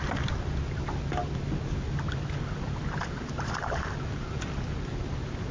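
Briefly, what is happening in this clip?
Scattered light knocks and clicks from fishing gear and the boat as a hooked fish is reeled in alongside.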